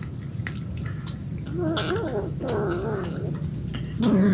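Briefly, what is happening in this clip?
Kitten chewing and crunching fish bones: a scatter of small, sharp crunches and clicks.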